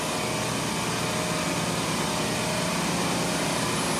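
Steady drone of a running commercial refrigeration compressor rack: a constant low hum with an even mechanical noise over it.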